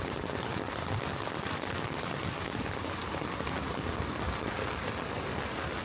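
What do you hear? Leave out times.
Steady rain falling and pattering on surfaces.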